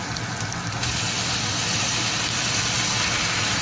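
Bacon, onions and garlic sizzling in an enamelled pot, with a few light clicks of a wooden spoon in the first second; the sizzle gets a little louder and steadier from about a second in as sliced mushrooms go into the pan.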